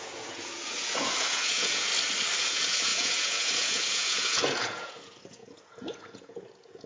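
Kitchen faucet running a stream of water into a stainless steel sink and down its drain. The stream gets louder about half a second in and is shut off about four and a half seconds in, leaving a few small drips. The water goes down freely, so the repaired drain is draining.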